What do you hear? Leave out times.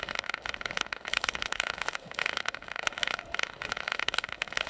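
Cyclocross bike ridden fast over bumpy grass and dirt, heard from a seat-mounted camera.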